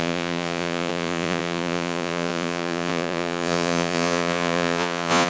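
A PKP Cargo freight train of open gondola wagons rolling past. It makes a steady rolling rumble of wheels on rail.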